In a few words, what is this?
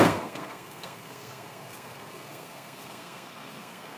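thump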